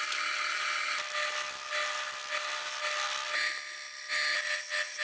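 Wood lathe running with a turning tool cutting into the face of a spinning glued-plywood disc, a steady hiss of the cut over a steady motor tone. The disc is being trued so that it runs concentric.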